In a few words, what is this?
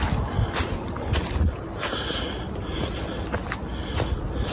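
traffic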